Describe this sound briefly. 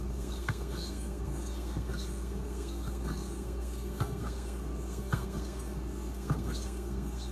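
Ganzo folding knife's 440C steel blade being stroked across a 4000-grit Nubatama Ume waterstone: repeated short scraping strokes with occasional light ticks.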